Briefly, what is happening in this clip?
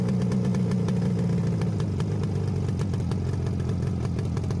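Yamaha RD350 two-stroke parallel-twin engine on contact-breaker points ignition, idling and being blipped.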